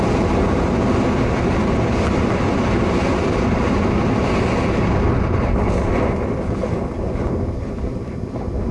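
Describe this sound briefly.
Wind rushing steadily over a helmet camera's microphone as a skydiver flies a parachute canopy in to land.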